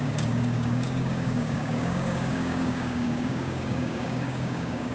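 Pagani Zonda's Mercedes-AMG V12 running at low, steady revs, a deep even burble with no revving as the car rolls slowly.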